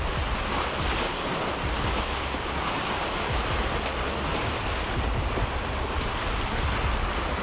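Surf washing and breaking against the boulders of a rock jetty, with wind buffeting the microphone in a steady low rumble.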